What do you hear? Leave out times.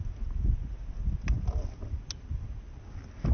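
Irregular low thumps and knocks of gear being handled against a plastic fishing kayak.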